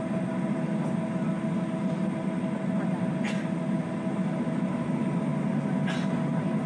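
Boeing 737-800's CFM56 jet engines running at idle during taxi, heard inside the passenger cabin as a steady hum with a steady whine. Two brief high swishes about three and five and a half seconds in.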